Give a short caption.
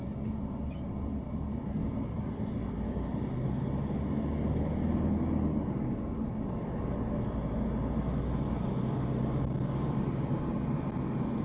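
Car engine and tyre rumble heard from inside the cabin while driving on a paved road, a steady low hum whose pitch shifts a little several times.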